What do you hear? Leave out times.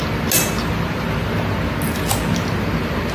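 Cutlery clicking against a dish while eating.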